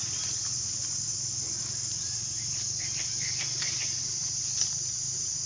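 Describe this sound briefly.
Steady high-pitched buzzing of insects.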